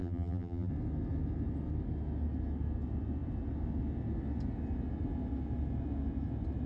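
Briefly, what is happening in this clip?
Airbus A320 in its climb after takeoff, heard inside the cabin over the wing: the jet engines and the air rushing past the fuselage make a steady low rumble.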